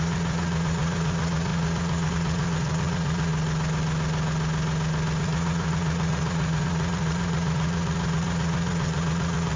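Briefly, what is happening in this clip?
Massey Ferguson 135 tractor engine idling steadily.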